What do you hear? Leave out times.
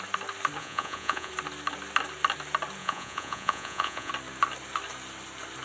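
Pork loin chops and chicken stock sizzling in a hot frying pan.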